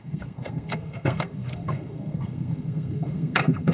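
Scattered light clicks and taps of hands handling a laptop's open plastic case, with a couple of sharper clicks near the end, over a steady low hum.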